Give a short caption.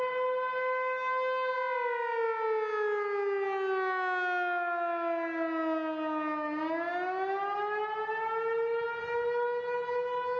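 ASC T-128 rotating outdoor warning siren sounding a steady tone.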